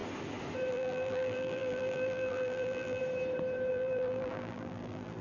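MTR door-closing warning tone: a single steady tone that starts about half a second in and holds for nearly four seconds while the train doors and platform screen doors slide shut.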